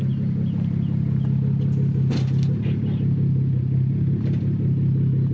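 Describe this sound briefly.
Ford Taurus SHO's 3.5-litre twin-turbo EcoBoost V6 idling through a custom rear X-pipe exhaust, heard at the tailpipes: a steady low rumble with no revving.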